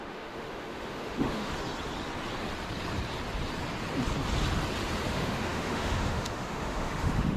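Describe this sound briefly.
Sea waves breaking and washing over sandstone rock ledges, with wind buffeting the microphone.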